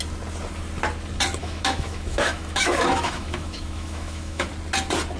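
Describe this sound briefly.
A flat steel spatula stirring and scraping sliced mushrooms through thick masala in an aluminium pot.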